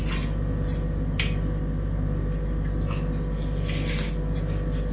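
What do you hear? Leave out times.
Scattered light clicks and small crunches of a hand-held metal garlic press squeezing garlic cloves into minced meat, irregularly spaced.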